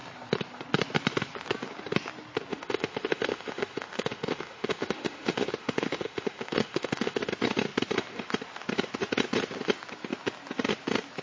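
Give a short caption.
A 432-shot consumer firework cake (Magnus Fireworks Sky Crisis) firing its rapid-fire stars.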